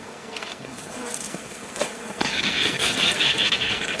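Insects buzzing: a steady, high-pitched buzz comes in a little past halfway and holds, with a few faint clicks and ticks before it.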